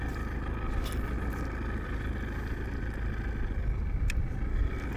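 Small boat's outboard motor running steadily at low speed, with a low rumble of wind and water, and one sharp click about four seconds in.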